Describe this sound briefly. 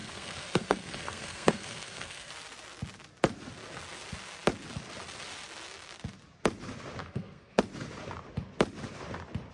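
Röder "Massive Escape" firework battery firing shot after shot.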